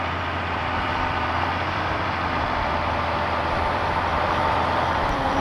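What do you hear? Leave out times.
John Deere 7430 tractor's six-cylinder diesel engine running steadily under load while pulling a Pöttinger Terrasem 4C seed drill during sowing, growing slowly louder as it approaches.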